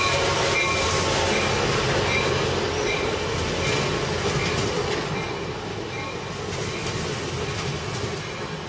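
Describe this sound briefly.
Amtrak Pacific Surfliner passenger train pulling into the station.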